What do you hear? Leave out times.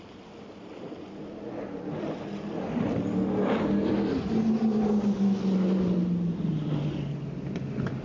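High-performance powerboat engines at speed with the hiss of spray.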